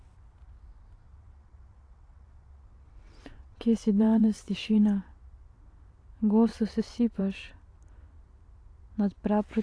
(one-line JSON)
{"title": "tree crown poems, Piramida - white fog, full moon", "date": "2013-12-18 20:13:00", "description": "variation from trieste notebook ... fragment from one hour reading performance Secret listening to Eurydice 11", "latitude": "46.57", "longitude": "15.65", "altitude": "373", "timezone": "Europe/Ljubljana"}